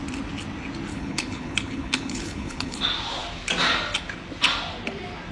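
Crisp clicks and crunches of deep-fried centipedes being bitten and chewed off bamboo skewers, over a low steady hum. A flurry of louder crunches comes a little past halfway.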